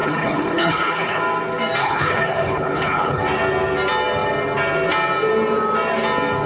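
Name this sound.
church bell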